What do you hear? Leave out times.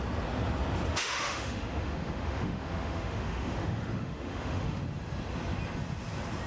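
Norfolk Southern freight train rolling past: a steady rumble of railcars on the track.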